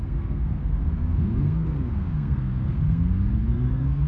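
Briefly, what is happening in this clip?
Road traffic going round the roundabout: car engines accelerating and passing, their pitch rising and falling over a constant low rumble.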